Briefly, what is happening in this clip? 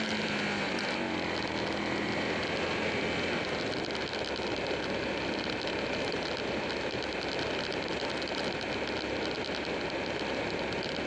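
Buell 1125R motorcycle with its V-twin engine running under wind rush while riding, the whole sound slowly fading as the bike slows.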